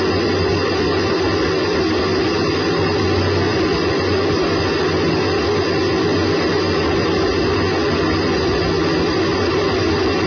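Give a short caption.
Space Shuttle solid rocket booster burning during ascent, picked up by a camera mounted on the booster itself: a loud, steady, unbroken noise with a few constant tones running through it.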